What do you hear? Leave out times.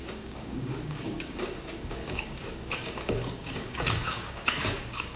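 Close-up crunchy bites and chewing of a sesame-coated chocolate sandwich biscuit, many sharp irregular crunches. A steady low hum runs underneath.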